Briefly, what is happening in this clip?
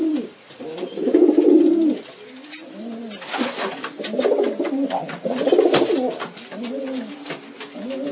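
Several domestic pigeons cooing over and over, their low rolling coos overlapping.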